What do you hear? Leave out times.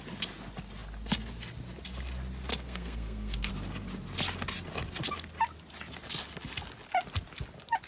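Toy poodle puppy scrabbling at a cardboard box as it climbs over the side: quick scratches and clicks of paws and claws on cardboard.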